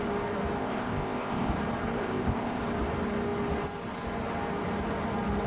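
Train running steadily at a station platform, a loud drone with a few held tones, with a short hiss of air about three and a half seconds in.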